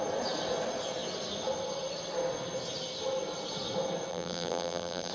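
Layered sound-mix soundscape: a steady drone with a held low-middle tone under a hiss and a thin high whine, close to the rumble and squeal of a train.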